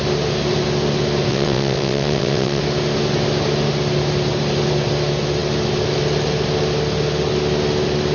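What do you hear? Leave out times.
Cessna 172R's four-cylinder Lycoming IO-360 engine and propeller running at a steady cruise setting, heard as a constant drone inside the cabin with airflow hiss over it.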